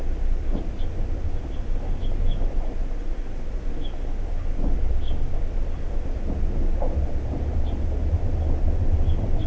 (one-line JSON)
{"title": "Gaigaliai, Lithuania, old watertower", "date": "2021-02-16 16:25:00", "description": "old watertower covered with frozen water and icicles. mild wind. recorded with geophone. very quiet tower - I had to boost sound a little bit...", "latitude": "55.60", "longitude": "25.60", "altitude": "142", "timezone": "Europe/Vilnius"}